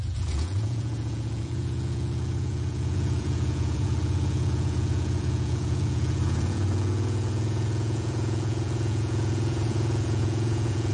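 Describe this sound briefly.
Dodge Ramcharger engine running on a newly installed Carter Thermoquad carburetor, its choke not hooked up. The throttle is blipped about a dozen times, the revs rising and falling each time.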